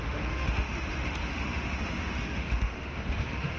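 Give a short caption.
HO-scale model train rolling along the track, heard from a camera riding on one of its flatcars: a steady, even rumble and rattle of the wheels on the rails, with a faint steady whine over it.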